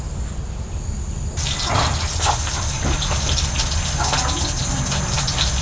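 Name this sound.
water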